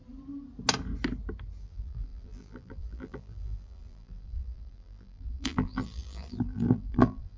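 Scattered light clinks and knocks of dishes and cutlery being handled. The sharpest comes about a second in, and a quick run of clinks follows near the end.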